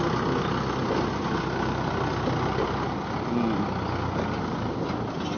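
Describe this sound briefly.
Mahindra 475 DI tractor's diesel engine running steadily as it pulls a heavily loaded farm trailer past.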